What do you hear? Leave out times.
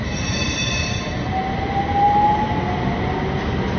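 Utsunomiya Light Rail HU300 tram running away along street track.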